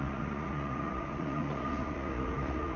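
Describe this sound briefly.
Schindler hydraulic elevator car running between floors: a steady low rumble and hum with a constant high-pitched whine.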